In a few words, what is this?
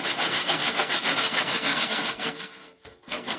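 hand saw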